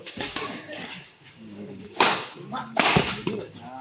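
Badminton racquets striking a shuttlecock in a doubles rally: a few sharp cracks, the loudest two about a second apart in the second half, with voices in the background.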